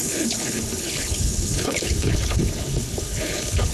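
Knocks and low thumps of someone handling things aboard a bass boat. Two sharper knocks come about two and two and a half seconds in.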